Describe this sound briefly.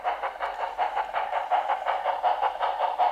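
Garden-railway model steam locomotive running, its sound unit chuffing fast and evenly.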